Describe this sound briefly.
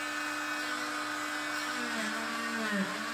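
Electric oscillating cast saw running with a steady whine, its pitch dipping again and again as the blade is pressed into the fibreglass cast and cutting it open.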